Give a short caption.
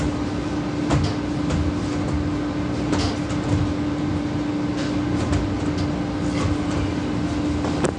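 Steady electrical hum and running noise of commercial fast-food kitchen equipment, with scattered clicks and clatter of kitchen work.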